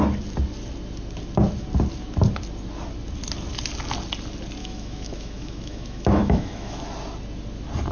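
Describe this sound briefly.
Wet sourdough dough being stretched and folded by hand in a metal bowl: soft sticky squelching, with several dull thumps spread through it as the dough is lifted and dropped back into the bowl.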